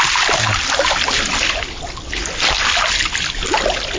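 Water splashing and trickling off a mesh fish trap as it is hauled up out of a flooded field, heaviest in the first second.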